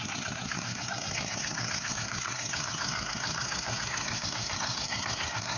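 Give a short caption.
Two-wheel walking tractor's single-cylinder diesel engine running steadily under ploughing load, a fast even chugging, with water and mud splashing around the disc plough.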